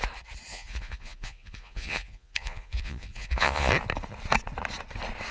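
Camera handling noise: irregular scraping and rubbing with many sharp knocks and a low rumble.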